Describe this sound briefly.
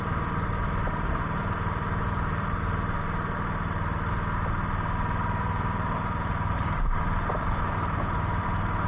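Small engine on a fishing boat running steadily at idle.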